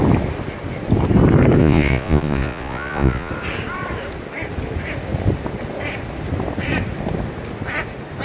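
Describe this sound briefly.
Gusty wind buffeting the microphone, rising and falling in bursts, with a few short calls heard over it.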